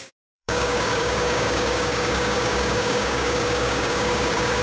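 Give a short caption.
Steady mechanical drone of recycled-plastic-lumber machinery running.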